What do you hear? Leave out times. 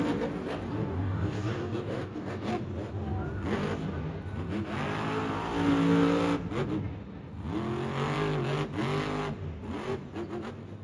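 Grave Digger monster truck's supercharged V8 engine revving hard, its pitch rising and falling again and again as the truck drives and pops a wheelie on the dirt.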